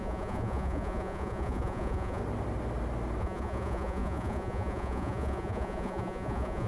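Steady low rumbling background noise, even throughout, with no distinct knocks, whooshes or voices.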